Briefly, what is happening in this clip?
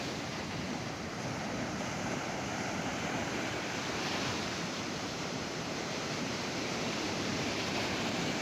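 Atlantic surf breaking and washing up a sandy beach.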